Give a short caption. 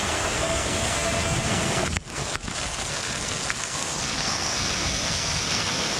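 Water rushing along an open flume waterslide as a rider slides down it: a steady hiss of running water.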